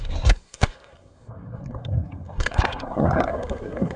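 Rushing, buffeting wind noise on a GoPro during a feet-first jump from a high bridge. After a brief lull about a second in, the plunge into the river follows, then underwater churning and gurgling of bubbles around the camera.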